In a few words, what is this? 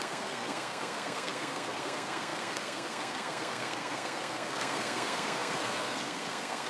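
rain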